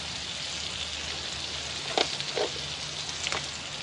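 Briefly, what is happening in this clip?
Eggs with jalapeños and cheese frying in a small pan on a camp stove, a steady sizzle.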